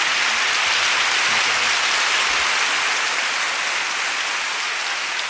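Sea surf washing over shoreline rocks: a steady hiss of moving water that eases slightly near the end.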